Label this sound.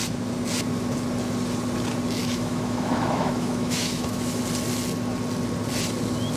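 fire hose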